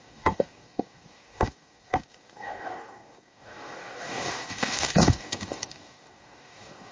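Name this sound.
wooden mallet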